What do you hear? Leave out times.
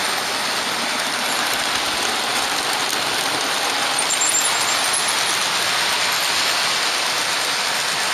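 Steady rushing running noise of a Märklin HO-scale model locomotive travelling along the track, heard close up from a camera riding on it, with a few sharp clicks scattered through.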